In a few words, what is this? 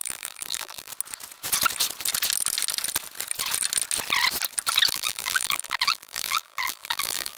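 plastic bag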